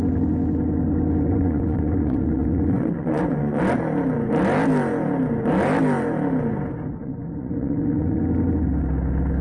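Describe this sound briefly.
1974 Plymouth Scamp's 318 V8 running through headers with the exhaust cutouts open.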